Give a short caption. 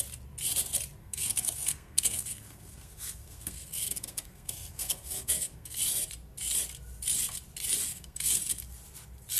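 Utility-knife blade shaving the edge of a pressed baking soda disc in quick, repeated dry scraping strokes, each shedding powder.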